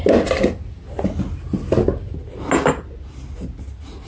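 A glass perfume bottle and its box being moved and set down on a hard surface: a sharp knock just after the start, lighter taps, then a short double clink near the three-second mark.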